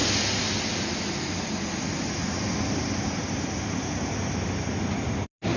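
Diesel locomotive idling with a steady low rumble under the station roof. About a third of half a second in, a hiss starts suddenly and slowly fades over several seconds. The sound breaks off for a moment near the end.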